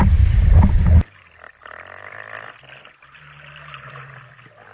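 Wind and sea rush loudly over the rowing boat's deck microphone. About a second in it cuts off suddenly to quiet, muffled underwater sound, with a faint steady high whine and soft pulsing.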